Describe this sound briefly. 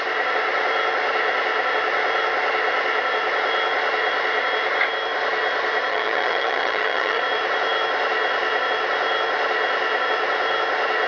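MTH RailKing Coors Light Silver Bullet O-gauge model steam locomotive running on three-rail track: a steady whir and hiss of motor and wheels.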